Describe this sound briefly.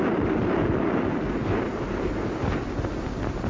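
Sea surf.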